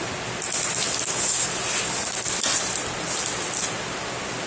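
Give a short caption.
Box cutter blade slitting clear packing tape along the edge of a cardboard mailer box: short scratchy cuts and crackles of tape in irregular spurts, with a few sharp clicks and pauses between.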